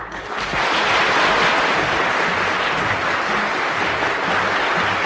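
A hall full of people applauding together. The applause swells up over the first second and then holds steady.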